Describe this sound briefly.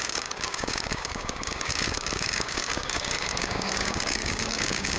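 Traxxas Telluride 4x4 RC truck driving over loose gravel, heard from its own on-board microphone. The electric motor and gears whine up and down with the throttle over a constant clatter and crunch of tyres on stones.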